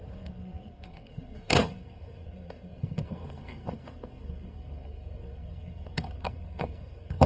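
Hand tools knocking and clicking on a wooden workbench as leather is worked: one sharp knock about one and a half seconds in, a few lighter taps a second later, and a quick run of clicks and knocks near the end, over a low steady hum.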